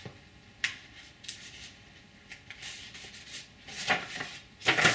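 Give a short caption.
Hands handling small glass vaccine vials, plastic syringes and paper on a countertop: scattered clinks, clicks and short rustles.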